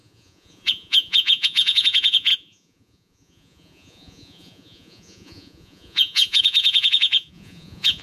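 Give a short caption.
Cucak jenggot bulbul (Alophoixus bres) singing.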